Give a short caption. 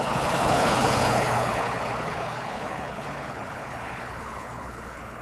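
Road vehicles, an ambulance van among them, driving past.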